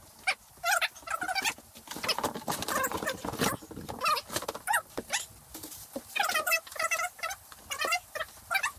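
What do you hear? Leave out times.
Telescope tripod and kit being handled and unpacked: a string of clicks and knocks.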